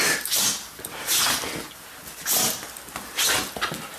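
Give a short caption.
A dog's 'laugh'.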